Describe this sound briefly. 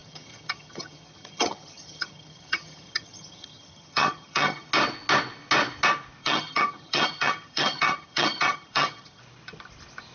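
Hammer striking a rusty punch set in the slot of a seized screw on an old Evinrude 9.9 outboard's lower unit housing, to shock it loose.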